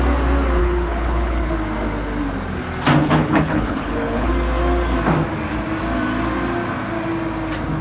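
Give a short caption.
CAT 907H2 compact wheel loader's diesel engine running steadily while the machine manoeuvres, its pitch drifting slightly with throttle.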